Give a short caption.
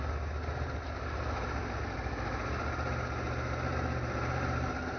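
Stock Kawasaki Ninja 650R's parallel-twin engine idling steadily.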